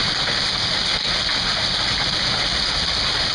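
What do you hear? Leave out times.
Steady rain mixed with small hail falling on a lawn, a concrete walk and the street, with scattered faint ticks of hailstones striking.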